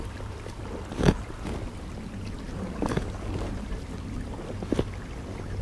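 Long-handled spade cutting into grass turf and soil: four dull chops, about one every two seconds, the loudest near the end.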